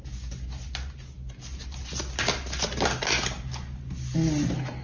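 Tarot cards being handled: a card slid from the deck and laid on a wooden tabletop, with a few short brushing and slapping strokes about two to three seconds in.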